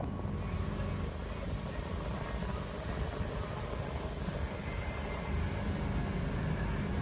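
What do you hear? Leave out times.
Motorboat engine running with a steady low drone.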